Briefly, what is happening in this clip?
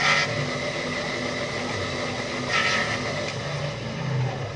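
Motor-driven grinding wheel running while a steel knife blade is ground on it.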